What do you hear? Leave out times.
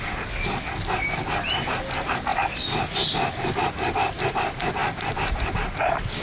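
Stone muller (nora) rubbed back and forth over a flat grinding stone (sil), grinding poppy seeds into a paste, in faint, quick, repeated scraping strokes.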